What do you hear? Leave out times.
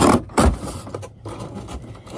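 Cardboard being scored with the blade of a large pair of scissors and handled.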